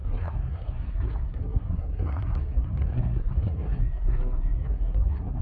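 Low, steady rush of flowing stream water heard underwater, with a few faint clicks.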